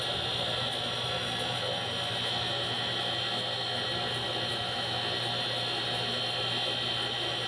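A loud, steady roar with a constant low hum, running without a break.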